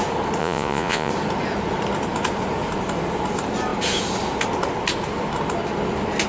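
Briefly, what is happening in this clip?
Inside a moving SNCF TER regional train.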